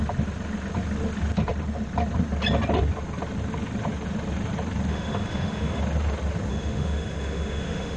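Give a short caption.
Tractor engine running steadily at a low hum, towing a loaded dirt wagon.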